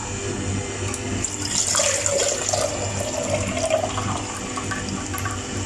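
Pomegranate juice pouring from the opened spout of a Hurom slow juicer into a plastic jug. The trickle is loudest from about two to four and a half seconds in, over a faint steady hum.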